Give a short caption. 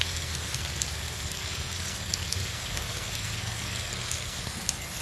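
Steady light rain falling on a street and nearby surfaces, with scattered drop ticks over an even hiss and a low steady rumble underneath.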